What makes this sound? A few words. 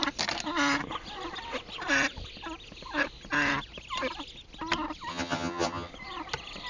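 duck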